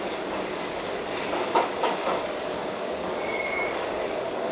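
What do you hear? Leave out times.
Train running on rails, a steady rumble with wheel and track noise.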